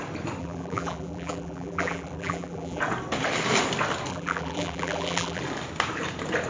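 Dogs lapping water from bowls, a Labrador puppy and a larger black dog: irregular wet laps and splashes, busiest about halfway through.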